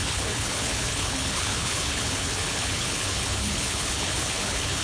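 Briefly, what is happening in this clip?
Steady noise of a commercial kitchen's wok burners and extraction hood running.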